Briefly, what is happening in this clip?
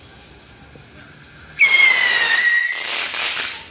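Whistling rocket firework launched from a glass bottle.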